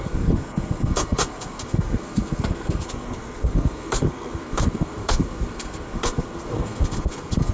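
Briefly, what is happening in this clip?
Workshop handling noise: about a dozen sharp wooden clicks and knocks at irregular intervals, with many softer low thumps over a steady low rumble.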